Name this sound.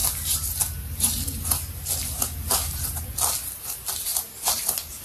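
glove rustling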